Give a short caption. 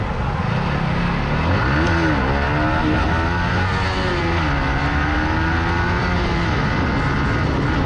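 Yamaha MT-15's 155 cc single-cylinder engine running through its stock exhaust while riding, its pitch climbing in several pulls of acceleration and falling back in between.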